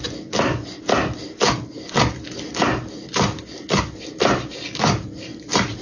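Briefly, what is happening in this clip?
Chef's knife chopping green hot chili peppers on a wooden cutting board.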